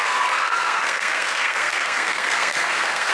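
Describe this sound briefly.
Audience and judges applauding steadily.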